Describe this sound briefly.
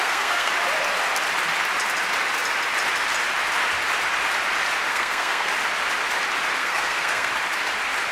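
Audience applauding in a concert hall, the big band's last chord dying away just before.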